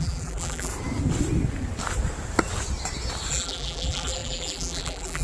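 Footsteps of a person walking on a dirt lane, with faint birdsong over a steady low rumble.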